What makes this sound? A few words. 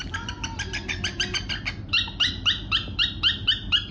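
cockatiel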